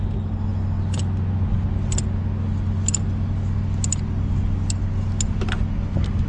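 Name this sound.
ratchet wrench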